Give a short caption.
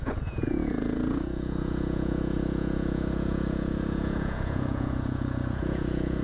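Supermotard motorcycle engine under way, revving up and dropping back repeatedly through accelerations and gear changes.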